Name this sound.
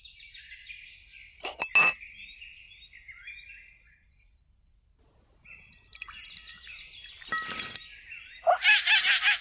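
rooster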